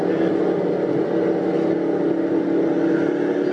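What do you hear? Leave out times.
Engine sound of a Tamiya 1/16 Centurion radio-controlled tank, played by its sound unit, running at a steady pitch while the tank drives.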